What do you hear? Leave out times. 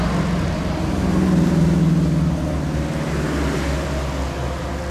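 CC 206 diesel-electric locomotive approaching.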